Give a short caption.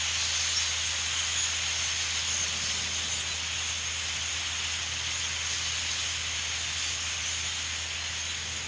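A huge flock of European starlings passing overhead.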